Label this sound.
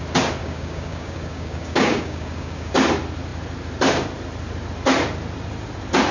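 swing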